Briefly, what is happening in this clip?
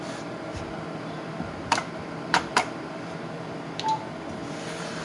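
Band switching on a homebuilt MRF300 HF/6m linear amplifier.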